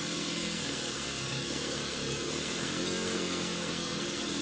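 Bajaj Pulsar NS200's single-cylinder engine running steadily under way, with an even hiss over it.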